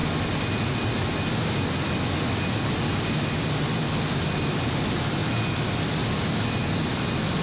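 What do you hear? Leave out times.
Caterpillar 900 kVA diesel generator set running steadily on a test start: a loud, even engine and cooling-fan noise with a steady low hum, unchanging throughout.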